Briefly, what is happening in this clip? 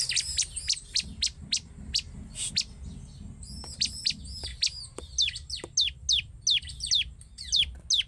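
Bar-winged prinia (ciblek) singing.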